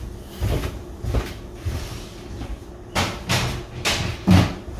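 A series of separate knocks and thumps from kitchen cupboards and things being handled on the counter, about seven in all, the loudest near the end.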